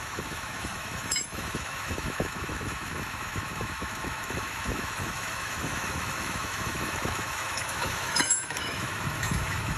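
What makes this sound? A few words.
wood lathe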